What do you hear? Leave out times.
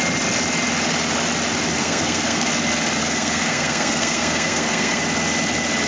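Small bubble-canopy helicopter's engine and rotor running steadily.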